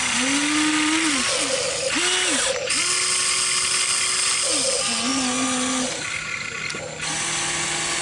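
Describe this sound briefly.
Huina RC excavator's electric motors and gearboxes whining and grinding in short runs as the boom, bucket and turntable move, each run sliding up in pitch as it starts and down as it stops.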